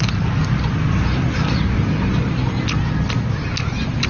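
A person chewing roasted duck meat bitten off the drumstick bone: a few scattered sharp mouth clicks and smacks over a steady low hum.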